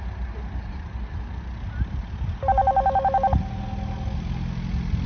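Electric bell rings in a rapid trill for about a second near the middle, then one tone lingers faintly and fades, over a low steady rumble. It is the dressage judge's bell from the judge's car, the signal for the rider to begin the test.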